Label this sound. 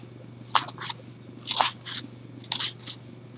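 cards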